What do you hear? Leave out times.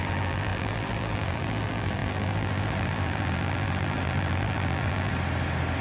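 Farm machinery running with a steady, loud low drone and a constant hum over it.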